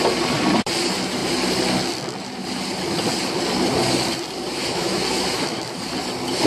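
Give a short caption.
Small fishing boat's engine running steadily under way, a constant drone with water rushing and splashing along the hull.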